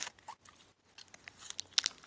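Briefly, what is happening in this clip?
Hubba Bubba bubble gum being chewed close to the microphone, with smacking and many sharp cracking snaps.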